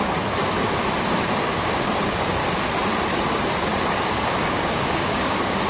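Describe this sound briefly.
Shallow rocky stream rushing steadily over stones and small riffles, an even flowing hiss with no breaks.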